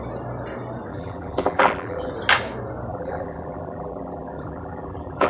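Carved wooden batik printing blocks being handled, giving a few sharp knocks: a quick cluster about one and a half seconds in, another just after, and one near the end. A faint steady hum sits underneath.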